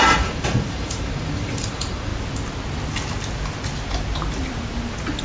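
A chef's knife set down on a wooden cutting board: two sharp clacks a quarter second apart at the start, then only faint scattered clicks.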